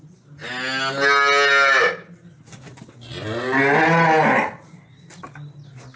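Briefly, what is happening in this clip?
Cattle mooing.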